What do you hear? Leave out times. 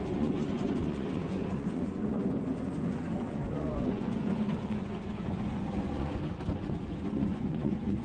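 Small electric turnip chopper running steadily, cutting turnips into shreds.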